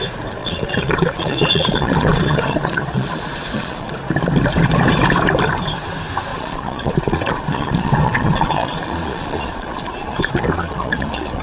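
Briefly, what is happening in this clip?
Underwater ambience of scuba exhaust bubbles.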